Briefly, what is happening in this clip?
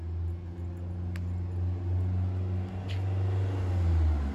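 A car coming up the street and passing close by: a low engine drone grows louder.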